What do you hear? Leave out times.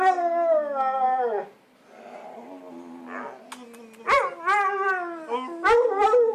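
Dog howling in a string of long drawn-out calls.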